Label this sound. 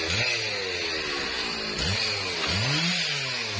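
chainsaw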